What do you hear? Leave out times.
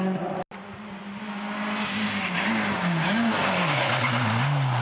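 Rally cars at full speed on a special stage, one after another. Their engines rev up and fall away repeatedly through gear changes and lifts, with tyres squealing and gravel spraying as the cars slide.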